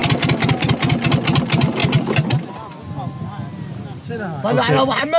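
The old boat's failing diesel engine chugging in rapid, even beats, then cutting out suddenly about two seconds in as it dies. Voices follow near the end.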